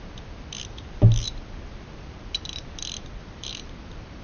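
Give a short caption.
A steel socket set and ratchet wrench being handled: light metallic clicks as sockets are fitted onto the ratchet's drive and the ratchet clicks, with two dull knocks.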